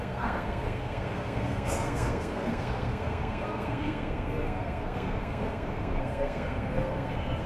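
Underground metro station ambience: a steady low rumble of a train running out of sight in the tunnels, with faint voices and a few footsteps on the stairs.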